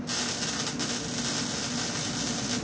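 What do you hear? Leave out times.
Electric welder arc crackling and hissing as a sheet-metal shifter-mount bracket is tack- and stitch-welded to a car's floor tunnel: several runs of welding.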